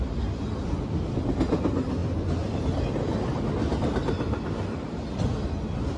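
Freight train cars passing at speed: a steady rumble with the wheels clacking over the rails.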